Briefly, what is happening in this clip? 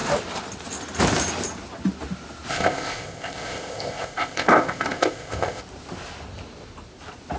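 Rustling and handling of a backpack and a hard plastic carrying case on a bed.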